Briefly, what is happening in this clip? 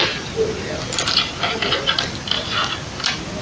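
Small plastic Lego pieces being handled and pressed together: scattered faint clicks and taps.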